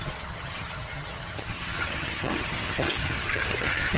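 Footsteps of someone walking up a wet tarmac lane, a short thump about twice a second, over a low rumble.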